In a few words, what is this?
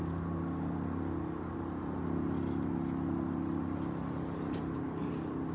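boat engine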